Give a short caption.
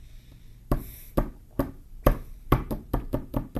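Fingers tapping and drumming on a desk.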